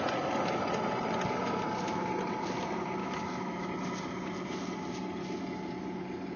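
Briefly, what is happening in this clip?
A 7.25-inch gauge diesel-outline miniature locomotive with a rider astride it running past on the track.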